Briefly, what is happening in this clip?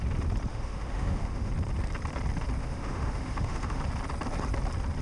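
Steady loud wind rumble on a GoPro microphone as a mountain bike descends fast over a rocky, gravelly trail, mixed with tyre noise on loose stones and bike rattle.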